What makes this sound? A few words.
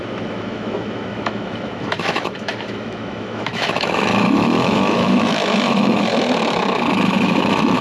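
outboard motor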